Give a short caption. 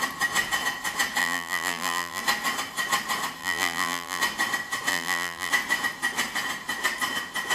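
1923 R. Wolf steam engine running fast with a quick, even mechanical beat and a ringing tone.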